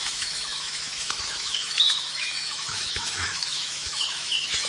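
Birds chirping a few short times over a steady high hiss of forest ambience, with scattered low thumps.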